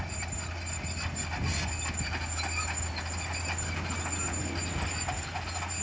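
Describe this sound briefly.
Diesel engine of a bulldozer working dirt, running steadily with a constant deep hum.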